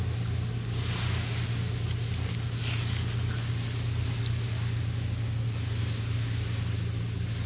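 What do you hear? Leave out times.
Steady low rumble of ship engines from vessels under way on the water.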